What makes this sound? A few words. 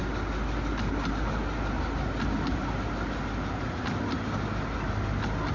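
train coaches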